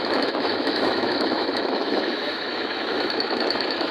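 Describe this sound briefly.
Sonalika tractor's diesel engine running steadily.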